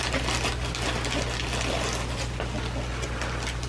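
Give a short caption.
Small clear plastic bags crinkling and rustling as they are handled, with scattered sharp clicks.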